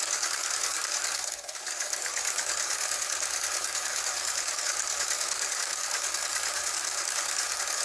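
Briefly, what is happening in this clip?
Sewing machine running at a steady speed while free-motion quilting, stitching in long runs and stopping briefly a few times.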